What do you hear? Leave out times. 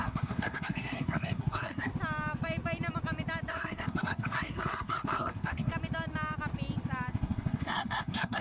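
Engine of a motorised outrigger boat (bangka) running steadily under way, a constant low drone.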